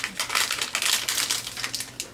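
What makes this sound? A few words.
wrapper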